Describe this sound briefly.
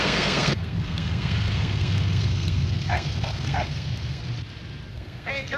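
Propeller airliner's engines running at high power for takeoff.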